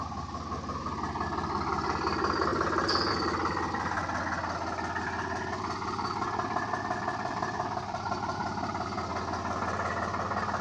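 Sonalika DI 745 III tractor's three-cylinder diesel engine running steadily.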